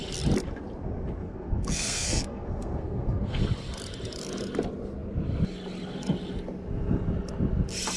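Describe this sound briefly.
Spinning reel working against a hooked kingfish.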